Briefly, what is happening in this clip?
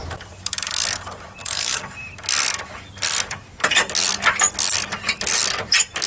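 Socket ratchet wrench clicking in a run of short back-and-forth strokes as it tightens the nuts on a hitch tightener/stabilizer clamped around a receiver hitch.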